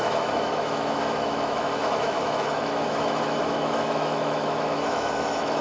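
Tractor diesel engine running steadily under load while a rear-mounted Kobashi rotary tiller churns through soil.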